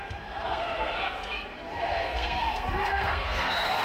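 Volleyball being hit back and forth in a rally on an indoor court, over the noise of a large arena crowd that swells toward the end.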